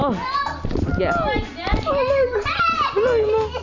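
Children's high-pitched voices shouting and calling out while playing, with a few short knocks from the camera being handled.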